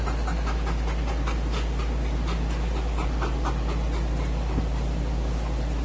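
A Rottweiler mix dog panting and licking at a person's arm, with quick wet mouth clicks several times a second.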